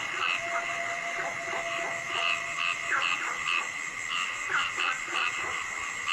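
Frogs calling at night in short notes repeated a few times a second, over a steady high-pitched chorus.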